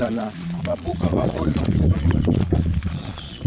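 Footsteps and rustling through dense undergrowth, with irregular knocks of a handheld camera being moved, after a few words at the very start.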